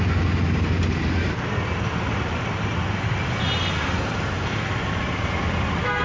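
Street traffic: a vehicle's engine drones steadily and fades about a second in, then a short high toot comes in the middle and a vehicle horn honks twice near the end.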